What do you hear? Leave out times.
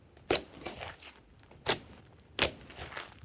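Glossy slime being squished, stretched and folded by hand, giving sticky crackling and popping sounds in quick irregular runs, with two short pauses.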